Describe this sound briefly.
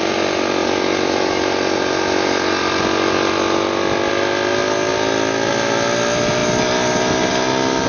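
Vintage two-stroke moped engines running on the move.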